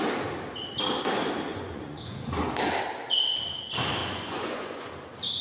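Squash rally: the ball is struck by rackets and smacks off the court walls, about once or twice a second, each hit echoing briefly. Short high squeaks of court shoes on the hardwood floor come in between.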